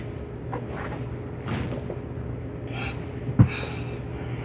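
A small child's soft breathing and sniffs over a steady low hum, with one sharp knock about three and a half seconds in.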